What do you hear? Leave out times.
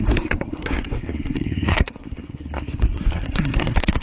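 Dirt bike engine idling steadily, with scrapes and knocks as a hand rubs against the helmet camera.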